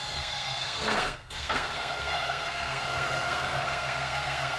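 ATV-mounted electric winch running, paying out cable to lower the front of the quad. It whines steadily, with a short burst and a brief stop about a second in before it runs on evenly.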